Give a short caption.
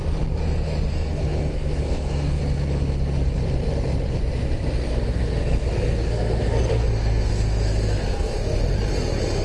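Engine of a large touring motorcycle running at road speed, heard from the rider's seat with steady wind and road noise.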